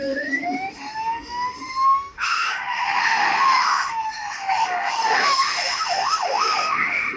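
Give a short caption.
Police car sirens wailing in a film car-chase soundtrack, heard through a TV speaker.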